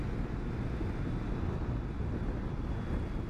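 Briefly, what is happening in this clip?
Motorcycle under way at a fairly even speed: a steady engine hum under heavy wind rush.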